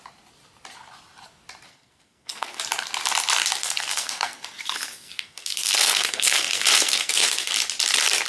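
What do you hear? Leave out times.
Blind-box figure packaging being handled and opened by hand: a wrapper crinkling and rustling in long stretches.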